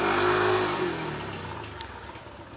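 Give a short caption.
Motorcycle engine revving: the pitch climbs briefly.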